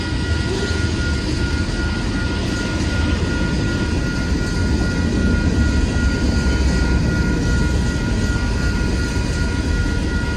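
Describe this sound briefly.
Union Pacific manifest freight train rolling past at a grade crossing: a steady low rumble of covered hopper cars going by, with steady high tones over it.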